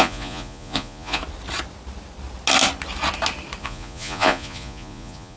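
Long screwdriver scraping and clicking against a plastic wiring-harness connector as it is pried at: a series of short sharp clicks and scrapes, the loudest about two and a half seconds in and another about a second and a half later.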